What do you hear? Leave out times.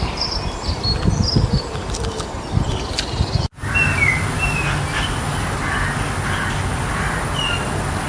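Outdoor ambience of small birds chirping and twittering.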